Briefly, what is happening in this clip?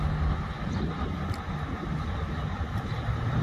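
Large diesel engine of a mobile crane running steadily under load while it lifts a rooftop unit.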